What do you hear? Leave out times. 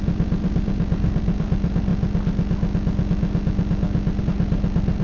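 A steady, loud machine hum with a fast, even flutter underneath, unchanged throughout, with faint scattered high chirps above it.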